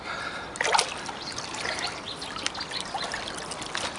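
Shallow river water splashing and trickling around a large wels catfish being held at the bank, with many small drips and a stronger splash about a second in.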